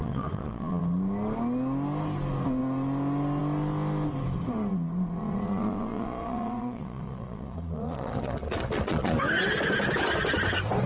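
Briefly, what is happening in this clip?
BMW E30 engine and exhaust under hard acceleration, heard from inside the car: the revs climb and drop back at each upshift.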